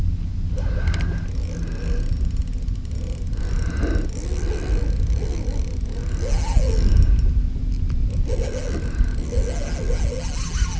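Steady wind rumble on the camera microphone, with intermittent mechanical scraping and clicking from a spinning reel as a fish pulls against the hard-bent rod.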